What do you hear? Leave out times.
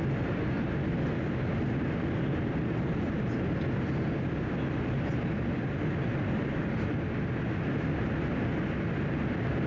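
Steady, loud running noise of a Class 395 'Javelin' high-speed electric train at speed, heard inside the passenger coach while it runs through a tunnel.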